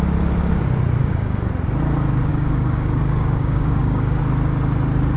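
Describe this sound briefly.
Royal Enfield Hunter 350's single-cylinder engine running under way, with wind rushing past, its note stepping down and back up several times as the rider changes gear.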